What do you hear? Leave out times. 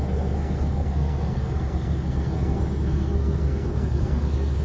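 Idling engine of a small cutaway minibus heard up close, a steady low drone as someone walks around the bus during a pre-trip check.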